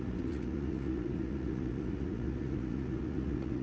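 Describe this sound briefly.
Steady cabin drone inside a Boeing 787-9 airliner: a low rumble with several constant humming tones.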